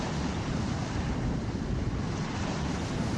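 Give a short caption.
Sea waves breaking on a shore.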